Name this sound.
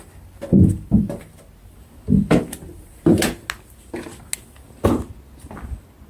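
footsteps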